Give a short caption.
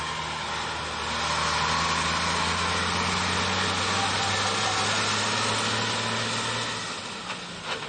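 Heavy diesel trucks driving past on a road, one of them a Nissan Diesel: a low engine drone that shifts in pitch.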